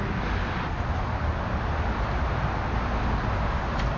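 Steady road traffic noise from the multi-lane highway beside the bike path, with a heavy low rumble. A few light clicks about four seconds in.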